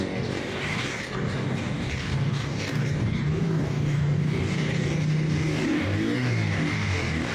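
Small single-cylinder engine of a Super Star motorcycle running steadily. About six seconds in, the engine speed rises and falls as the throttle is opened and let off.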